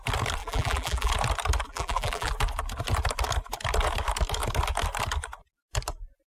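Fast typing on a computer keyboard: a dense, uneven run of key clicks that stops about five seconds in, with one short last flurry of keystrokes just after.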